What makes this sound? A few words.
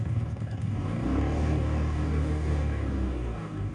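outboard motor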